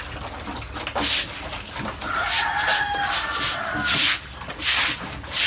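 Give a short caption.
Piglets eating wet feed from a tyre feeder: irregular wet slurping and smacking strokes.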